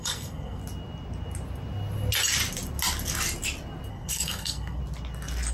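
Footsteps crunching on debris: a handful of irregular gritty crunches, the loudest about two seconds in, over a low rumble.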